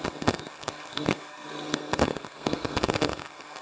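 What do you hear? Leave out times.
Silicone spatula scraping ginger paste out of a bowl and spreading it over a fish on a steel steaming plate: irregular soft wet scrapes and light taps.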